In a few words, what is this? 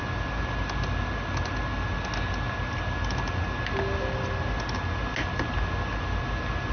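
computer keyboard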